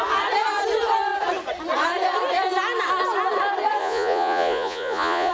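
An unaccompanied crowd of women's voices chanting and calling out together, many voices overlapping.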